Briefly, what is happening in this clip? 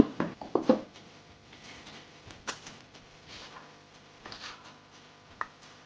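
A few light knocks and clicks of kitchen handling as water apples are cut in half and put into a plastic bowl.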